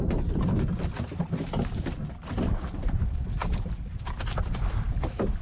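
Irregular knocks and clatter on a small fishing boat, over a steady low rumble.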